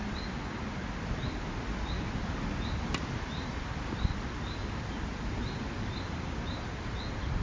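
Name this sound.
tennis racket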